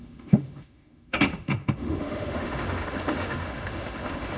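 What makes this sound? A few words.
pouring liquid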